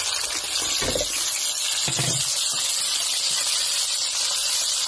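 Soy sauce and vinegar marinade sizzling in hot frying oil as it is added to the pan of browned pork, a steady hiss, with two dull knocks about one and two seconds in.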